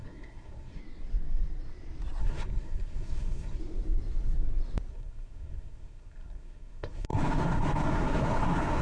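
Massey Ferguson 5712 SL tractor's four-cylinder diesel engine running: at first a low rumble, then about seven and a half seconds in it changes abruptly to a steady, fuller engine drone.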